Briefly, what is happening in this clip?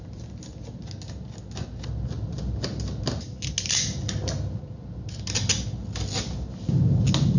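Irregular clicks, taps and knocks from an HP EliteBook 840 G3 laptop being taken apart by hand: a small screwdriver working the bottom-cover screws, and the plastic and metal case parts and keyboard being lifted, pried and set down. The clicks come in busy clusters with short quiet gaps between them.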